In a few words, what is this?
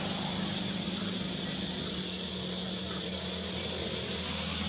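insects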